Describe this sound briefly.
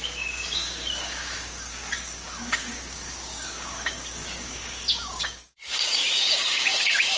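Rainforest ambience: many birds chirping and calling in short whistled notes and trills over a steady hiss.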